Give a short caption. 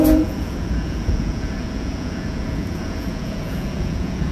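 Sounder commuter train heard from inside a Bombardier bilevel cab car: a steady rolling rumble.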